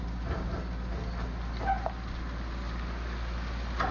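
Engine of a hydraulic boat transporter running steadily as it carries a sailboat down the yard road, with a few light knocks.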